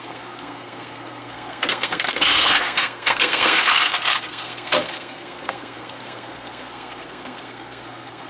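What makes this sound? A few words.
typewriter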